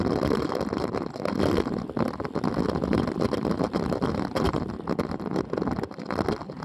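Wind rushing and buffeting over the microphone of a camera riding with a group of road cyclists on a downhill run, with tyre noise and short rattles over rough, patched asphalt.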